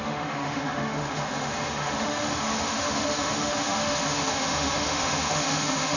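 An engine-driven high-pressure drain-cleaning washer running steadily while its hose jets inside a blocked drain pipe. Water rushes out of the pipe into the catch basin, a hiss that grows louder about two seconds in.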